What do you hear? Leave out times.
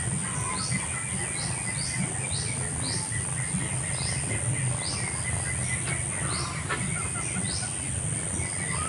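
Outdoor ambience.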